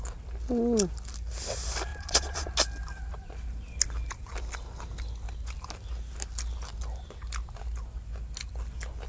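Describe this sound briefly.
Close-up crunching and chewing of food.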